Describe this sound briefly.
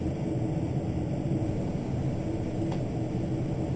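Steady low background hum and rumble with a faint constant tone, without distinct clicks or handling sounds.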